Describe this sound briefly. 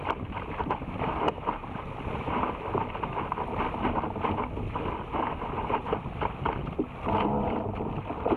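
Water rushing and splashing against the bow of a small sailing dinghy moving fast through chop, with wind buffeting the microphone. The noise is steady, broken by frequent short slaps of spray on the hull.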